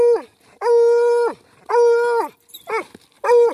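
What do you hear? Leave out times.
Hound baying at a fox hole.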